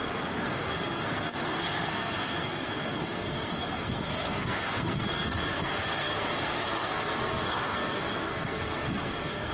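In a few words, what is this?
jet engine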